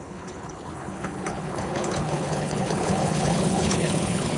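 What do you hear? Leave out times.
A 7¼-inch gauge miniature railroad locomotive and its cars passing close by under power, with a few sharp ticks.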